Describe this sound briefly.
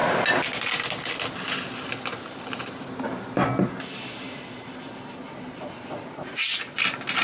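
Kitchen and tableware sounds in short separate bursts. First, chopsticks stir noodles in a pan over a low steady hum.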